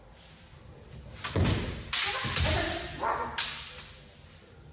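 Bamboo shinai hitting kendo armour: four sharp cracks within about two seconds, starting about one and a half seconds in, two of them with a low thud beneath.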